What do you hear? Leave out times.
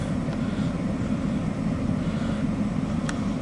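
Steady low engine rumble heard from inside a vehicle's cab, with a few faint clicks.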